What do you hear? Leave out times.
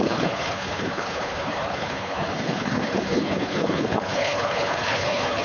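Freight train cars rolling past at close range: a steady rumble and rattle of steel wheels on the rails, with a few sharp knocks as the cars go by.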